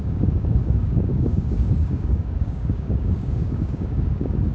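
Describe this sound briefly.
Steady low rushing noise that wavers slightly in level.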